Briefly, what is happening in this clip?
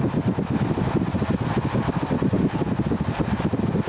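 Running noise of a moving local train, heard from the carriage window, with wind buffeting the microphone in rapid, irregular gusts over a steady low rumble.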